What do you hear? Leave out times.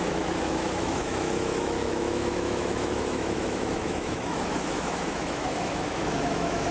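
Go-kart engine heard from on board, running under load and rising and falling in pitch as the kart accelerates out of corners and slows into the next, over a steady rushing noise.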